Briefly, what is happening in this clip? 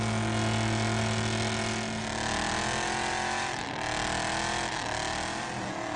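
Lifted mud-bog pickup's engine running hard at high revs in a mud pit.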